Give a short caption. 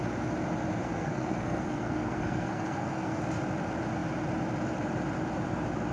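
JCB 3DX backhoe loader's diesel engine running, rising and falling as the machine works.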